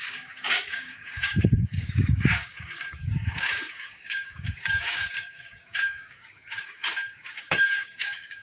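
Steel parts of a well-drilling derrick being knocked and fitted together: irregular sharp metallic clinks and clangs, each ringing at the same few pitches, with a few dull thumps. They stop suddenly near the end. The rig's diesel engine is not running.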